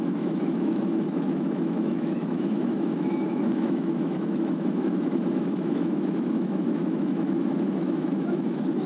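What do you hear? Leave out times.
Steady drone of a Ryanair Boeing 737's jet engines and airflow, heard from inside the passenger cabin while the airliner climbs after takeoff.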